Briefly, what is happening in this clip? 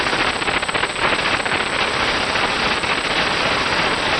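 Harsh, steady, loud noise from a Runcam 2 action camera's built-in microphone while it flies on a drone, with a faint steady tone underneath. The noise drowns out the motors and propellers, and the owner wonders whether it is a hardware fault or something a firmware update could fix.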